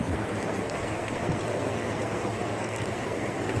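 Steady, even hiss of river water trickling and flowing.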